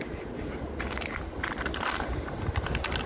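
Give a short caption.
Irregular crunching and scraping in snow.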